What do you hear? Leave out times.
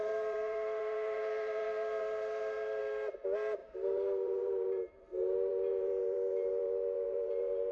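Narrow-gauge steam locomotive working.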